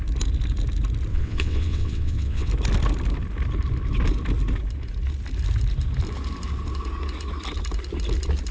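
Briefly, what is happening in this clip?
Mountain bike riding fast over a dirt forest trail: constant wind rumble on the mic, the bike rattling and knocking over roots and stones, and a high buzz that comes and goes several times.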